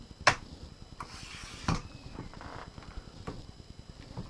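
Yunteng VCT-288 monopod's leg sections being pulled out and locked: sharp clicks of the section locks, loudest about half a second in, near two seconds and near the end, with a short scraping slide of the tube just before the middle click.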